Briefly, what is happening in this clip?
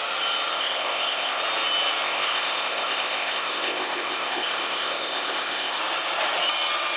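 Wood-Mizer LT40 Wide portable band sawmill running steadily, its band blade cutting lengthwise through a log as the saw head travels along it.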